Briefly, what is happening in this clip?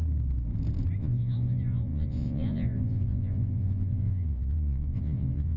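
Supercharged four-cylinder engine of a Lotus Elise SC heard from the cockpit. Its revs rise and fall as the car brakes and slows.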